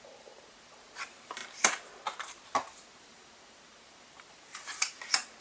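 Pokémon trading cards being slid apart and flipped through by hand: faint, short clicks and brushing of card edges, a few scattered ones and then a quicker run near the end.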